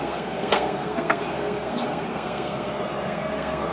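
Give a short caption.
Tata Hitachi EX200LC excavator's diesel engine running steadily under load while it digs and loads soil, with a few short knocks through it.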